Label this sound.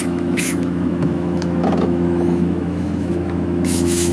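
scrub brush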